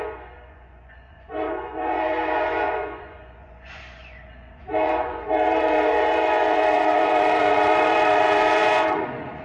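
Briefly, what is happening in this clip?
A diesel freight locomotive's multi-chime air horn sounds a series of blasts, some long and some short, getting louder as the engine nears.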